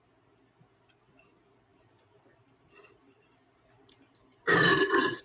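A person chugging a drink from a plastic cup: faint gulps and swallowing clicks, then near the end two loud, breathy gasps for air as the chug finishes.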